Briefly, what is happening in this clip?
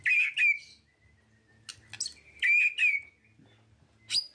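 White-rumped shama singing: fast runs of varied whistled and chattering notes.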